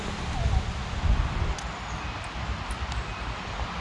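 Outdoor ambience with wind buffeting the microphone, a fluctuating low rumble under a steady hiss, and a few faint small ticks from hands handling the fishing rig.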